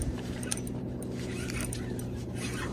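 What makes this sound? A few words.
boat motor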